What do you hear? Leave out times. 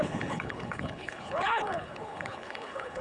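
Distant shouted calls from people on a youth soccer field.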